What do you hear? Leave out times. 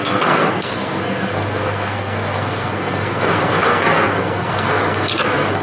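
Metal cooking utensils knocking and clinking against a steel teppanyaki griddle and ceramic plates: several separate short knocks, over a steady low hum.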